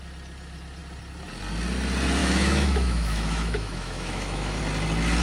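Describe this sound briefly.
Mahindra Scorpio N's diesel engine idling.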